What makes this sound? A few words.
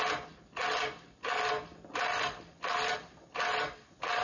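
impact wrench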